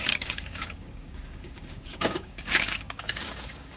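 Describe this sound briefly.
Small candies and candy boxes dropped into a plastic toy claw machine, clattering as they land, with a plastic candy bag crinkling in between. The sound comes as scattered sharp clicks and stretches of crackly rustle.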